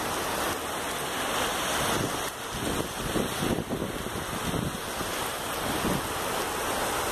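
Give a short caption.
Heavy rain mixed with light hail falling on a street, pavement and parked cars: a steady, dense hiss.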